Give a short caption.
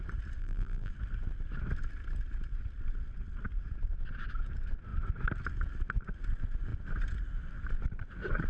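Wind buffeting the camera microphone over the rattle and clatter of an Orange 5 full-suspension mountain bike running fast down a rocky dirt trail, with frequent sharp knocks as the wheels hit stones and ruts.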